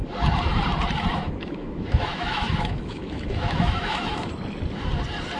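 Spinning reel being cranked in spurts while a small hooked fish is reeled in: a whirring that comes and goes about four times. Light water and wind noise lie underneath.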